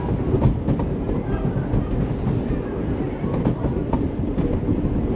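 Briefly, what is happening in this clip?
Great Coasters International wooden roller coaster train running on its wooden track, the wheels rumbling and clattering steadily beneath the rider.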